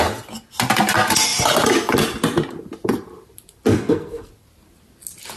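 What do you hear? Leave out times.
Hands handling plastic toy containers on a tabletop.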